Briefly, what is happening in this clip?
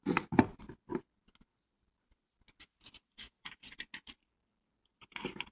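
Kitchen handling sounds.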